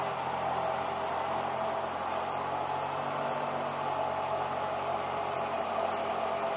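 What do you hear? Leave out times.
Corded electric jigsaw running steadily as its blade shaves a blue foam block, its motor whine wavering slightly with the load.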